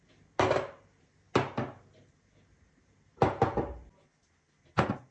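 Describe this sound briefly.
Tableware being set down piece by piece on a hard table top: forks, glass mugs, a jar and a small ceramic bowl, giving a dozen or so separate knocks and clinks.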